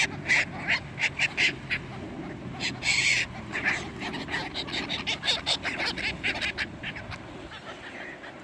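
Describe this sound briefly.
A flock of pigeons and gulls crowding round thrown bread at a pond, giving short sharp calls with flapping wings.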